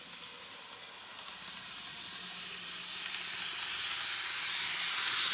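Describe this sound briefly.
N gauge model of the Meitetsu EL120 electric locomotive (Greenmax) running on the track: the whir of its motor and wheels on the rails, with a faint hum.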